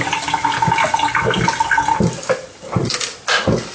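A can of LaCroix sparkling water being shotgunned: liquid gurgles out of the punctured can and is gulped down, with several short separate gulps in the second half.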